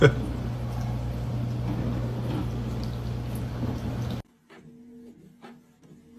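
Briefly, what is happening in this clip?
Kitchen tap running steadily.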